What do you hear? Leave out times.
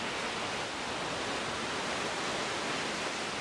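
Storm-driven lake waves breaking on the shore in a strong gale: a steady, unbroken rush of surf and wind.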